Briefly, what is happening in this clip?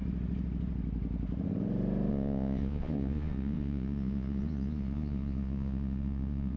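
KTM 990's V-twin engine running under way.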